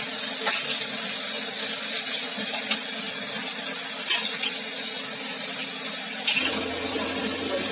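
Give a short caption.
Tomato-onion masala sizzling steadily in oil in a steel kadhai, with a few light clinks of a steel ladle against a pot.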